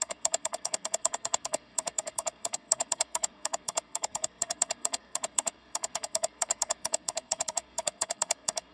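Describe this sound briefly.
Computer mouse button clicked over and over in a rapid, even run.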